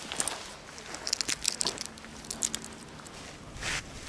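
Plastic bag crinkling and rustling as fingers handle soft fishing bait, a string of sharp crackles, with a short rush of noise near the end.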